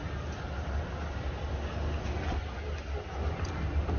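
Escalator running, a steady low mechanical hum and rumble with a few faint ticks.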